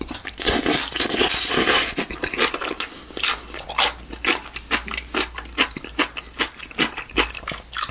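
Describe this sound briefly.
A person chewing and crunching food, with wet, crackly bites throughout and three louder spells of crunching.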